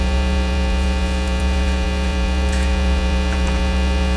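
Steady electrical mains hum, with many steady tones stacked up the range, and a few faint keyboard key clicks about halfway through.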